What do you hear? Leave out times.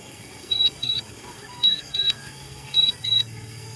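DJI Mavic Mini's return-to-home landing alert.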